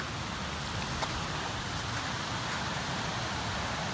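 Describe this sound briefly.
Creek water running steadily among boulders, an even rushing sound with a few faint ticks.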